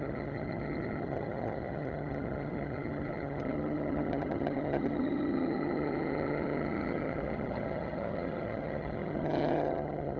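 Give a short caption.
Sport motorcycle engine under way, climbing in pitch as it pulls through a gear.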